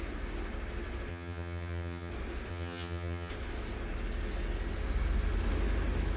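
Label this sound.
diesel engine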